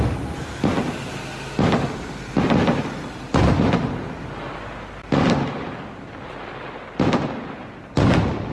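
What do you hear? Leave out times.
Aerial firework shells bursting in an irregular series of sharp booms, each fading off after the bang.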